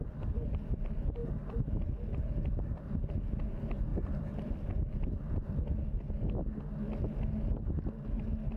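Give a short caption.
Wind buffeting the microphone of a camera carried by a runner: a loud, steady low rumble, with a steady low hum underneath.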